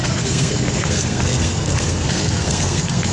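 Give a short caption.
Steady outdoor background noise: a low rumble and hiss, with scattered faint clicks.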